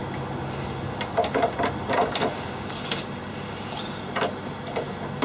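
Scattered small, irregular clicks of a cartridge fuse and its plastic fuse holder being fitted back into the Fluke 8842A's front-panel 2 A current socket, the holder pushed in and twisted home; the loudest clicks come near the end.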